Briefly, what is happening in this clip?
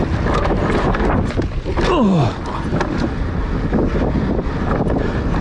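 Wind buffeting the microphone on a mountain bike ride, over the rumble of tyres and rattling clicks from the bike on a rough dirt trail.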